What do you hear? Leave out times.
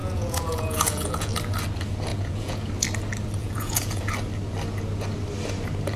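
Close-up mouth sounds of biting and chewing chewy braised beef skin.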